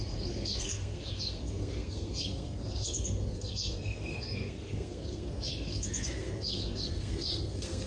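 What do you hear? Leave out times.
Small birds chirping: many short, high chirps and calls scattered through.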